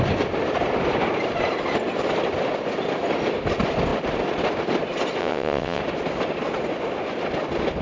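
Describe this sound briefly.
Freight train of covered hopper cars rolling past, a steady rumble and clatter of steel wheels on the rails.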